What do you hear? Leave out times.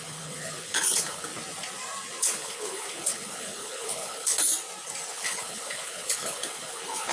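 Spoon clinking and scraping against plates in irregular, sharp clicks while a mouthful of raw shrimp and rice is chewed wetly.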